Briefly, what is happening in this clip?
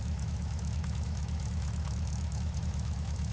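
Air-cooled Volkswagen-type flat-four engine idling steadily on a test stand through short open exhaust stubs.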